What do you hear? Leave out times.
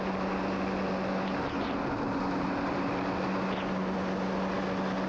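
Kawasaki SX-R 1500 stand-up jet ski's four-cylinder four-stroke engine running at steady high speed.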